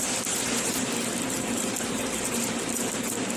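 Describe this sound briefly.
Steady hum of a restaurant dining room's air handling, with a few faint light ticks and crinkles of the paper under a pizza as it is handled.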